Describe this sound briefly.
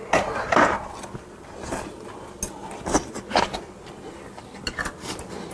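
Eating at the table: repeated short puffs of blowing on hot shabu-shabu food, mixed with light clicks and clinks of chopsticks against the plate and pot.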